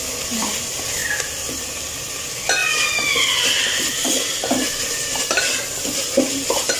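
Onions and tomatoes sizzling in a pressure cooker while a spatula stirs and scrapes them, with a few light knocks against the pot from about two and a half seconds in.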